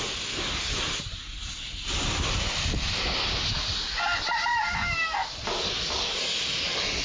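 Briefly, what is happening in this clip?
Compressed-air paint spray gun hissing steadily as it sprays paint.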